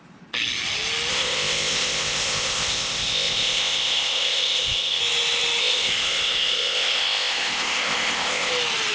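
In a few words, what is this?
angle grinder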